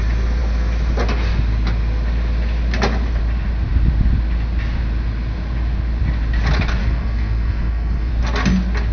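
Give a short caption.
Log-loading grapple excavator at work: a diesel engine runs steadily underneath while heavy wooden logs knock and clatter against each other and the steel truck bed as the grapple grabs and sets them down.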